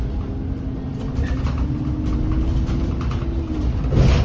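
Bus engine and road rumble heard from inside the cabin while the bus drives along, with a faint steady whine about two seconds in and a short, louder rush of noise near the end.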